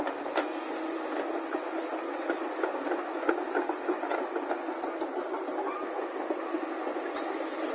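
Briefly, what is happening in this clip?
JCB crawler excavator's diesel engine running steadily under hydraulic load as the bucket works a rock face, with scattered sharp clinks and knocks of rock and steel.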